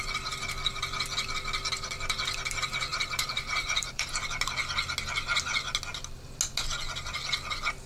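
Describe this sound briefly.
Two eggs being beaten with a metal spoon in a ceramic bowl: fast, steady clinking and scraping of the spoon against the bowl.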